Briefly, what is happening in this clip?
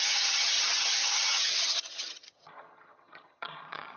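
Small plastic beads pouring out of a toy garage and scattering across a hard surface.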